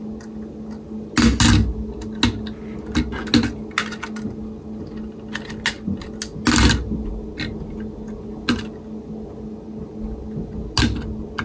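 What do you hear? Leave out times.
Plastic Lego fighter jet model being handled: irregular clicks and knocks of its plastic parts and of the model touching a wooden tabletop.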